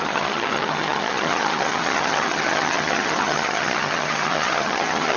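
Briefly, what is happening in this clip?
Knee-deep rocky creek rushing and splashing over stones in small rapids: a steady rush of water.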